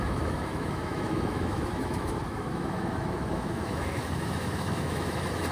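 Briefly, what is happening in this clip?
Kubota DC-105X combine harvester's diesel engine running steadily as the machine harvests rice.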